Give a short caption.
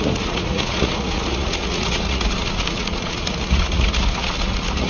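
Rain pattering on a car's windshield and roof, heard from inside the moving car over a steady low rumble of tyres on wet pavement.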